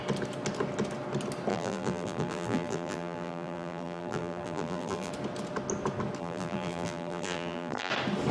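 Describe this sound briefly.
Screwdriver working out the housing screws of a Makita hammer drill: a run of small, irregular clicks and scrapes of metal and plastic as the drill is handled.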